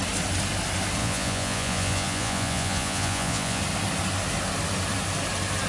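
Road sweeper truck running as it sweeps, giving a steady, loud mechanical drone with its rotating side brushes scrubbing the concrete. A few light ticks come through, and a sharper click near the end.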